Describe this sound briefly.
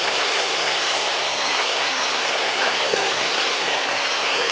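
Steady rushing forest background noise, even and unbroken.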